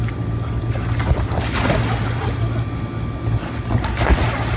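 Water sloshing and splashing in an inflatable paddling pool as a German Shepherd moves through it, with one sharp splash about four seconds in as the dog leaps out over the edge. A steady low hum runs underneath.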